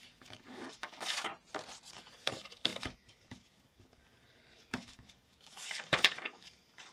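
Paper pages of a ring-bound journal rustling as they are handled, with several sharp clicks from its metal binder rings being opened and a punched page threaded on. The loudest click comes about two-thirds of the way through.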